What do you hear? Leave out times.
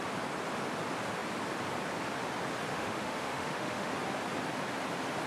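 Rushing water: a steady, unbroken rush of flowing water with no pauses or changes.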